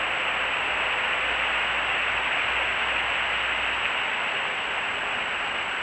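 Steady hiss of a Browning trail camera's microphone self-noise, with a thin, steady high-pitched whine running through it. No distinct animal calls stand out.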